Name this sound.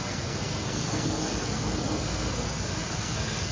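background noise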